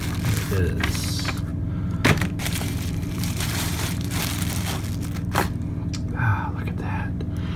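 Packaging crinkling and tearing as a new folding knife is unwrapped, with a few sharp clicks along the way; the busiest rustling comes about half a second in.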